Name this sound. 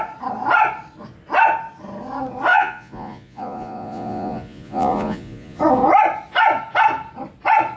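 dog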